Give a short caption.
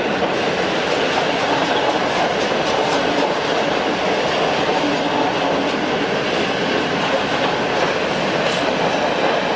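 Container flat wagons of a long freight train rolling past at speed: a steady, loud rolling rumble and rattle of steel wheels on the rails, with scattered clicks.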